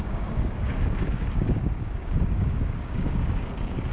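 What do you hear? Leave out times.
Kymco Xciting 250 maxi-scooter's single-cylinder four-stroke engine running as it is ridden at low speed, heard from the rider's helmet camera with heavy wind buffeting on the microphone.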